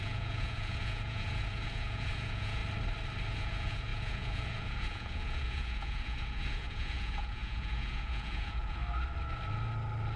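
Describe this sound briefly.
Kawasaki Ninja 650's parallel-twin engine running on the move, over steady wind and road noise.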